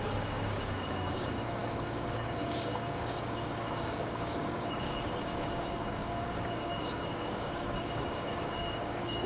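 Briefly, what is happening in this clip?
Steady, high-pitched chorus of cicadas in the trees.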